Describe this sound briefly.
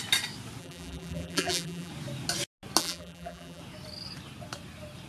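A metal spatula clinks and scrapes a few times against a steel wok as food is stirred.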